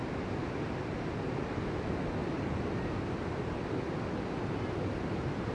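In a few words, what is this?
ocean waves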